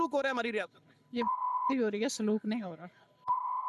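Two censor bleeps: a steady tone near 1 kHz, about half a second each, laid over a woman's spoken answer and blanking out her words. One comes about one and a half seconds in, the other near the end, stopping abruptly.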